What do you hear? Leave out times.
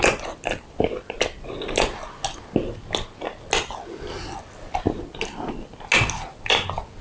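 Close-miked chewing of pan pizza.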